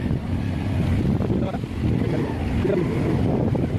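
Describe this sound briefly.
Auto-rickshaw engine running with road rumble and wind on the microphone, heard from a moving vehicle.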